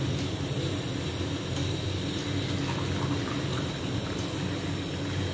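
Water dripping and splashing back into a pan as a wire skimmer lifts blanched chopped spinach out of hot water, over a steady low hum.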